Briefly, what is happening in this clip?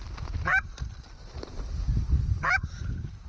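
Canada geese honking: four short, sharp honks.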